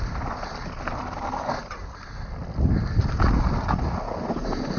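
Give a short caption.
Mountain bike descending a dirt singletrack at speed: wind buffeting the microphone over tyres rolling on dirt, with the bike rattling and knocking over bumps and roots.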